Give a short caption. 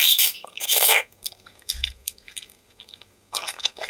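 Close-miked eating of snails in coconut sauce: sharp sucking slurps as the meat is drawn out of the shells, five or six over the stretch, with quieter chewing and wet mouth clicks between them and a few soft low thuds.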